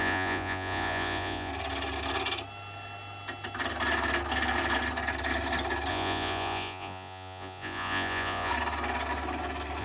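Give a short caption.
Small wood lathe spinning a wooden pen blank while a hand-held turning tool cuts it in repeated passes.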